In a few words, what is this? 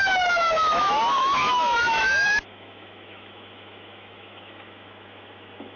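police siren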